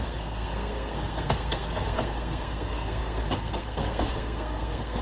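Narrow-gauge forest railway train running, heard from an open passenger carriage: a steady rumble with the wheels clicking over the rail joints at irregular intervals.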